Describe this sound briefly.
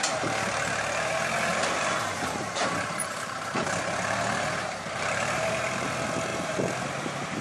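Kubota tractor's diesel engine running under load as its front blade pushes and levels a pile of soil, the engine note rising and falling in loudness.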